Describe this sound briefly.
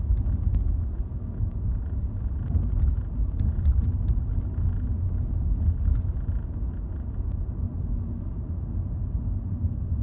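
Car interior noise while driving: low engine and tyre rumble from the moving car.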